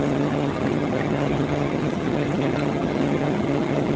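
Airbus A320 airliner in its climb after takeoff, heard from inside the passenger cabin: a loud, steady rumble of jet engines and rushing air that holds even throughout.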